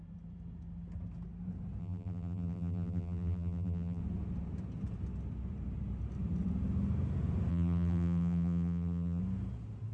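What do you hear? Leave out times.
1961 VW Kombi (Type 2 bus) rear air-cooled flat-four engine heard from inside the cab while driving.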